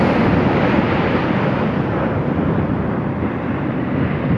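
Steady wind on the microphone over the wash of surf on a beach.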